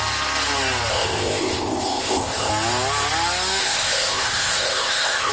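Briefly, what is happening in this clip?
Two-stroke chainsaw cutting into a wooden carving block.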